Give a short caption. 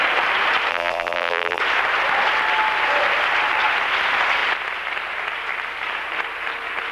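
Theatre audience applauding.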